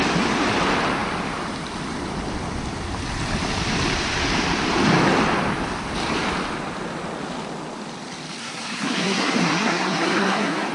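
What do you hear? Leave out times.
Sea waves breaking and washing up the beach close by.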